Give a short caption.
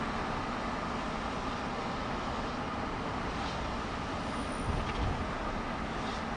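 Steady road and engine noise of a vehicle driving, heard from inside the cab.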